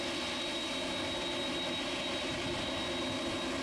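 Boeing 747-8 freighter's four GEnx turbofan jet engines running at taxi power: a steady rushing hum with a constant high whine over it.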